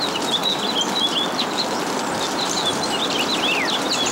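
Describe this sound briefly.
Small backyard songbirds chirping: many short, high chirps overlapping almost without pause, with a few falling whistles, over a steady background rumble.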